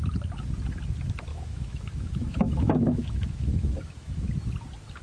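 Water lapping and gurgling against the bow of a small sailing duck punt moving slowly under sail, with a low rumble of wind on the microphone. The sound swells louder for a moment about halfway through.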